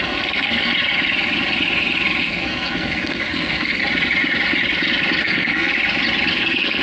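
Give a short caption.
A Sulzer-engined 060-DA diesel-electric locomotive running at a low, steady idle.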